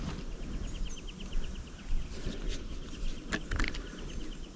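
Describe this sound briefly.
Fishing rod and spinning reel handled during a cast: a few scattered sharp clicks.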